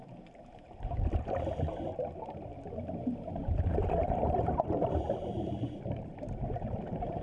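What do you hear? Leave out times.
Scuba diver breathing through a regulator underwater. Each breath is a short hiss on the inhale.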